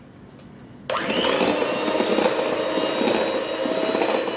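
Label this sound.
hand mixer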